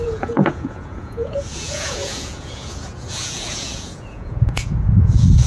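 A bird calling outdoors, a few short curving calls, with two sharp taps, one about half a second in and one near the end, and soft breathy hissing in between. A low rumble comes in near the end.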